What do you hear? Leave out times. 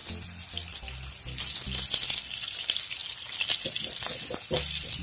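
Mustard seeds sizzling in hot oil in a frying pan, with scattered crackles as they begin to splutter, the first stage of tempering.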